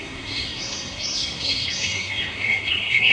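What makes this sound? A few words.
bird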